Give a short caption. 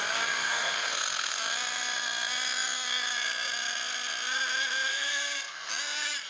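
Nitro RC truck's small glow engine running at a high-pitched buzz, its pitch rising and falling with the throttle.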